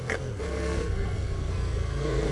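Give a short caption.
Honda CX650 V-twin motorcycle engine pulling hard under acceleration. Its note rises steadily.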